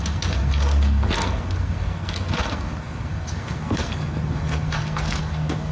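Mountain bike being hopped and balanced in place: scattered light clicks and knocks from the tyres, drivetrain and freewheel, fairly faint.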